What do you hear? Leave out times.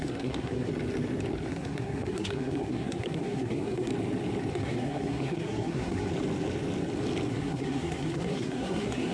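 Model railway wagons rolling along the track, heard from a camera riding on the train: a steady rumble with scattered sharp clicks as the wheels cross rail joints and pointwork.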